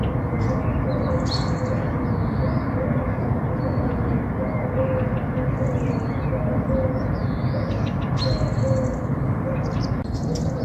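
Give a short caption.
Small birds chirping and tweeting in short, scattered calls, over a steady low background noise.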